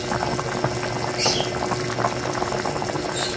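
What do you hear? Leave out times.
Vegetable and chicken broth boiling in a large wok.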